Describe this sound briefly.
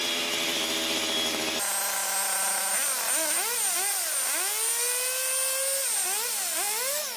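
Electric hand mixer running with its beaters in a bowl, beating chocolate instant pudding mix into milk.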